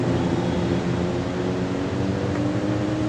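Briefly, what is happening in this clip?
Steady hiss of road traffic.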